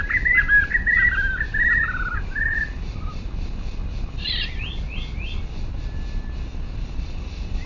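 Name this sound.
bird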